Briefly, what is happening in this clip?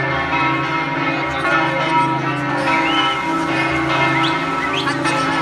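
Church bells ringing in a continuous peal, many bell tones overlapping and sustaining together.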